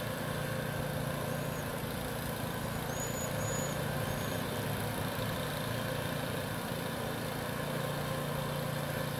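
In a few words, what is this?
motor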